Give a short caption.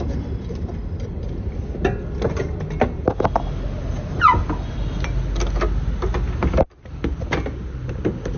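Metal clinks and knocks from handling an A/C compressor and tools as the compressor is worked loose and lifted out, over a low rumbling handling noise.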